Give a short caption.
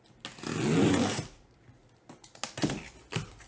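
A cardboard shipping case being torn open and handled by hand: tape and cardboard tearing, flaps and boxes rubbing and scraping in irregular bursts, with a few short knocks.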